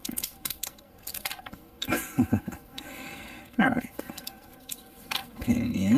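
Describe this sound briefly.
Plastic parts of a 1/100 Master Grade 00 Raiser Gunpla kit being handled and pressed together: many small sharp clicks and taps.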